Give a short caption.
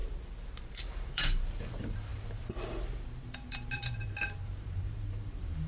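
Metal-on-metal clinks and taps as a loaded rifle cartridge is handled in a steel bullet-seating die and dropped into a bare rifle barrel's chamber, to check whether the bullet still touches the lands. The sharp clicks are spread out.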